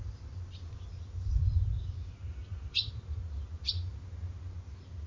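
Birds chirping: two short, sharp high chirps about three and four seconds in, with fainter chirps near the start, over a low rumble that swells briefly about two seconds in.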